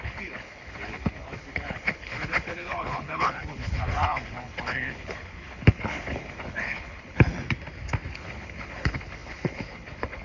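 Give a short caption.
A football being kicked on artificial turf.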